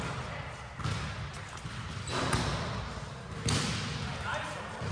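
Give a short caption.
Volleyball rally in a large gym.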